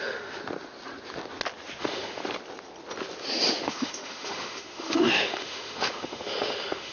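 Crunching and rustling of movement over snow, with scattered sharp clicks and a brief louder burst about five and a half seconds in.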